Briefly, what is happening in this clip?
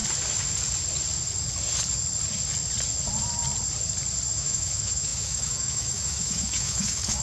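Steady high-pitched insect drone.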